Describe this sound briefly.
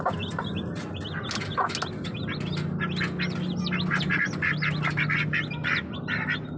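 Newly hatched Bangkok game-fowl chicks peeping over and over while their brooding mother hen clucks low and softly.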